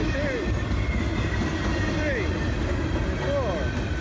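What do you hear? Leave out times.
Freight train of autorack and intermodal well cars rolling past close by: a steady heavy rumble of steel wheels on rail, with frequent short squeaks and squeals from the wheels throughout.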